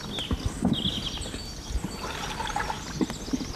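A knife scoring a ring around a willow stick's bark, heard as a few soft knocks and scrapes, the strongest about half a second in. Birds chirp repeatedly in the background.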